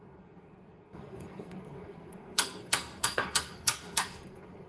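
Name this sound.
hammer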